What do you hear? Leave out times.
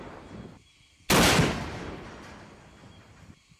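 M3 Carl Gustaf 84mm recoilless rifle firing.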